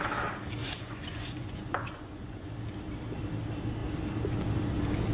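Soft squishing of hands working sticky rice into salted cabbage, over a steady low hum, with one sharp click a little over one and a half seconds in.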